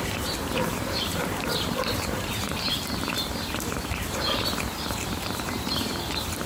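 Domestic cat grooming itself: faint licking of its paw, a scatter of small wet clicks, over a quiet steady purr.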